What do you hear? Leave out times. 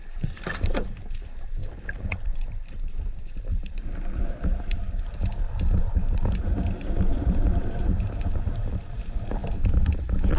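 Muffled underwater sound picked up through a camera housing.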